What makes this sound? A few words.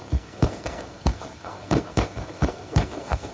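touchscreen taps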